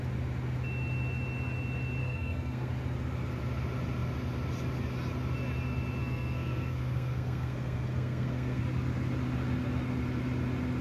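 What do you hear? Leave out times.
Steady drone of a Beechcraft King Air F90's twin turboprop engines and propellers, heard from inside the cabin in flight.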